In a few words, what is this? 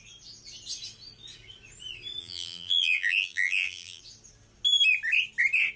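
magpie-robin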